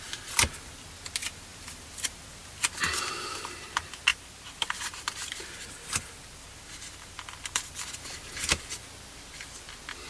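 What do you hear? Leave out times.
Plastic model-kit parts being handled and pressed together by hand, with scattered light clicks and short rustles as masking tape is pressed on.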